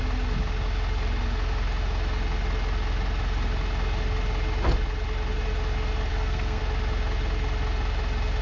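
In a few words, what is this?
engine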